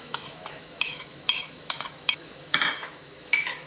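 Utensils clinking and knocking against pots and dishes: about a dozen sharp, irregularly spaced clinks.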